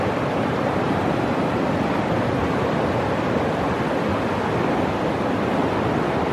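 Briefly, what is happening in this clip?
Shallow, fast mountain river rushing over rocks and boulders in whitewater rapids: a steady, unbroken roar of water.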